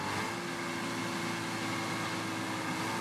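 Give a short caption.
Detroit Diesel 4-71 two-stroke diesel engine in a 1952 Unit crawler crane, running steadily.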